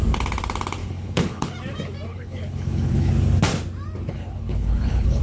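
Cannon shots: two sharp reports about one and a half seconds in and a louder booming one about three and a half seconds in, over the steady low drone of a boat's engine. A short buzzing tone sounds about half a second in.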